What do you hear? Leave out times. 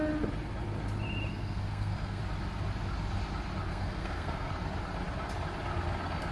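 Diesel-electric locomotive of a KAI passenger train running as it approaches slowly, heard as a steady low engine rumble.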